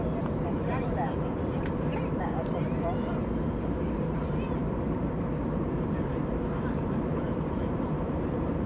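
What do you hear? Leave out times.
Steady cabin noise of an Airbus A320neo in flight: the even drone of its CFM LEAP-1A engines and airflow, with a steady hum running through it.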